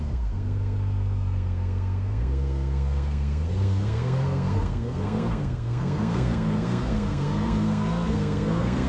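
Can-Am Maverick R side-by-side's turbocharged three-cylinder engine running at a steady pitch, then revving up and down in many quick rises and falls as the throttle is worked.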